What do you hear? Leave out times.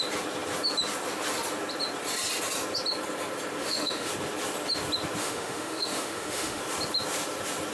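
Fledgling bulbul calling.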